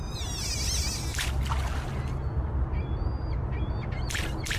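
Birds calling, with warbling and short chirps, over a low steady rumble, and a few sharp hits: about one and a half seconds in, then twice close together near the end.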